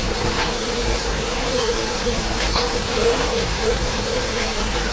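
A faint, steady, single-pitched whine that holds one note throughout, over quiet room tone, with a couple of very soft clicks.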